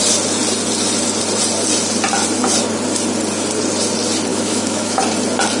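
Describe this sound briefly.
Onions and shredded cabbage sizzling in a non-stick kadai while a spatula stirs and tosses them, with a few short scrapes and taps of the spatula against the pan.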